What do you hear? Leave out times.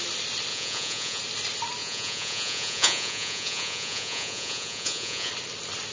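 Bitter gourd pickle still sizzling in a hot kadhai just after the gas is turned off, with a steady hiss and a few sharp scrapes of a metal spatula as it is scooped onto a plate.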